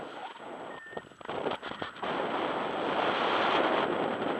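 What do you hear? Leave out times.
Wind rushing over the camera microphone as a rough, gusty hiss.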